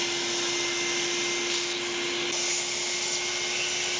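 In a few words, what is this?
vacuum cleaner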